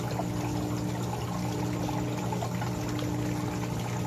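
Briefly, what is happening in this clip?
Small rock waterfall trickling and pouring steadily into a garden koi pond, over a steady low hum.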